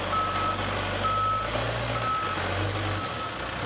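Backhoe loader's diesel engine running with its reverse alarm sounding: evenly spaced single-pitched beeps, a little under one a second, over a steady engine hum.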